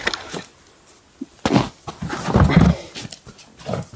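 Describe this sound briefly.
Scattered clicks and rustles of hands handling a freshly caught perch and its metal spoon lure.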